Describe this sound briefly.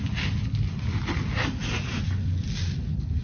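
Athletic tape being pulled off the roll and wrapped around an ankle.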